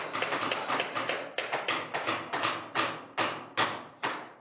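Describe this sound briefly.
Several hammers driving nails into small wooden birdhouse kits at once.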